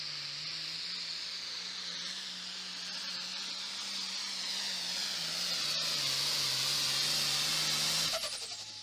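Diesel pulling-tractor engine at full throttle dragging a weight sled, loud and steady with a high whine over it, its pitch sagging gradually under the load. The roar grows as the tractor passes close, then drops off abruptly about eight and a half seconds in as the throttle is cut.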